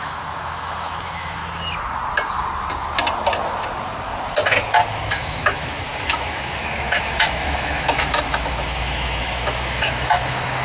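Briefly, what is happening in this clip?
Irregular light clicks and taps of metal parts being handled on a chainsaw fitted to a chainsaw mill, with the engine off, over a faint low hum.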